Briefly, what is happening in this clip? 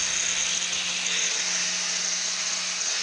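Angle grinder running steadily as it cuts into a bicycle's rear fender.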